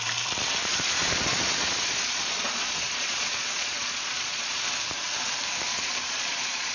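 Hot oil in a frying pan sizzling and crackling loudly and steadily as a batch of wet cicada nymphs is dropped in to deep-fry.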